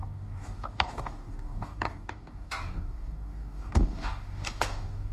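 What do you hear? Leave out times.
A faint steady low hum, with scattered light clicks and scrapes of a metal rod working in the graphite crucible of an electric melting furnace full of molten aluminium.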